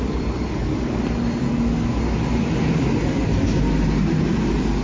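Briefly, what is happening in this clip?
Traffic on a rain-wet city street.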